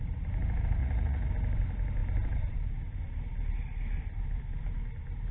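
Motorcycle engines running at low revs, a steady low rumble, as motorcycles roll slowly past close by.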